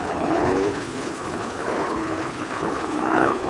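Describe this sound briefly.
Airbus A320's IAE V2500 jet engines on final approach: a steady jet whine and rush whose tones waver up and down.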